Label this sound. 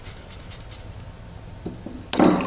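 toothbrush scrubbing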